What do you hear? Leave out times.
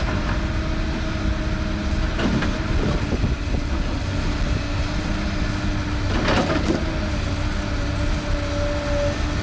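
Komatsu PC220LC track excavator's diesel engine running steadily under load with a steady whine over its rumble, and a few sharp clanks.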